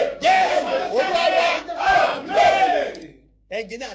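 A man's loud, raised voice calling out in long, strained syllables, breaking off about three and a half seconds in.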